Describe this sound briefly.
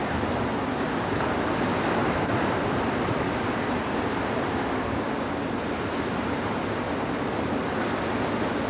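Steady wash of small surf on a sandy beach, mixed with wind buffeting the camcorder microphone.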